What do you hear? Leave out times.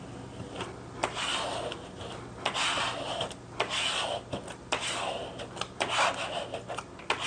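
A scraper and fingertips rubbing and scraping over clear laminate film on a sticker sheet, pressing trapped air bubbles out.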